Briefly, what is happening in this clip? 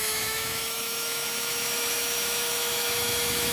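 High-speed rotary tool with a small abrasive cut-off disc running at a steady whine, grinding against the splined sprocket shaft of an engine. Its pitch dips briefly a few times as the disc bears on the metal, over a constant rasping of abrasive on steel.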